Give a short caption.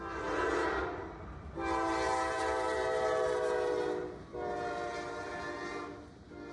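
Norfolk Southern diesel locomotive's multi-tone air horn sounding for a grade crossing in five blasts, the first and third the longest, over the low rumble of the approaching train.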